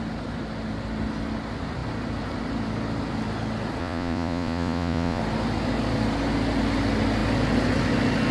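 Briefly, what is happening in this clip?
Engine of a passing Parks Canada work barge running steadily, growing louder as it comes close.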